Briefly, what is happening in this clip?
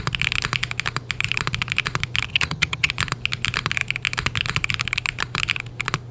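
Fast typing on a NightOwl60 custom mechanical keyboard with factory-lubed HMX FJ400 linear switches, GMK Frost Witch keycaps, an FR4 plate and 70A O-ring mounting.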